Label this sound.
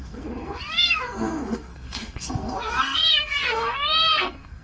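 cat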